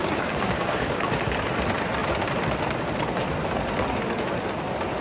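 Gauge 1 model trains running past on the track: a steady rumble of wheels on rail, with rapid fine clicking throughout.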